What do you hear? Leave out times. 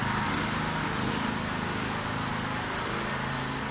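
Riding lawn mower's small engine running as it drives close past, towing a cart. The steady hum fades gradually as the mower moves away.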